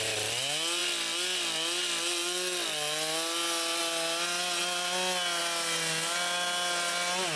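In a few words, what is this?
chainsaw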